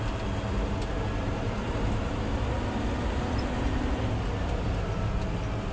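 Yard truck (yard goat) engine running steadily, a constant low engine noise without changes.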